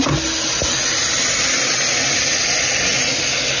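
Tap water running steadily onto a pile of leafy greens in a stainless steel sink. A single short knock comes just after the start.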